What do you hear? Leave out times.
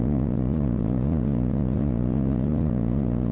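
Triumph Scrambler 1200 XC's 1200 cc parallel-twin engine and exhaust running steadily at an even cruising speed, heard from the rider's seat, with no gear changes or revving.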